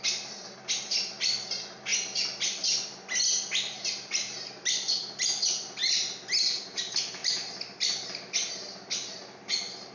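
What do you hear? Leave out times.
Baby monkey crying.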